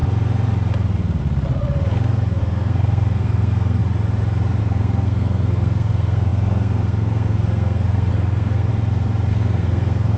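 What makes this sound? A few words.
snowmobile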